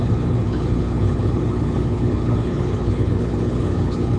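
Steady low hum of running reef-aquarium equipment, holding several steady tones, with a faint even hiss over it.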